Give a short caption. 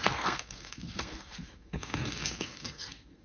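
Rustling and crinkling of a large diamond painting canvas and a paper sheet being lifted and smoothed flat by hand. It comes in two main bursts.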